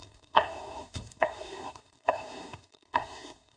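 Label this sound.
knife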